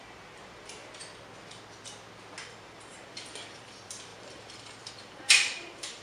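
Small plastic parts of a snap-together model-kit robot clicking and tapping as they are handled and pressed into place, with scattered faint clicks and one sharp, louder click about five and a half seconds in.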